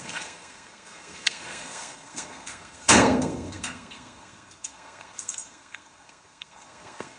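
Doors of an old tall storage cabinet being opened and handled: a few small clicks and knocks, and one loud bang about three seconds in that rings briefly.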